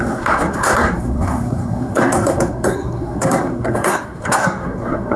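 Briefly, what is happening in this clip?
Irregular knocks and metallic clanks as a steel workbench caster bracket is handled and set against a wooden table leg.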